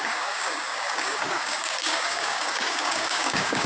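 Steady rushing of a swollen, muddy river in flood, with faint voices of people nearby.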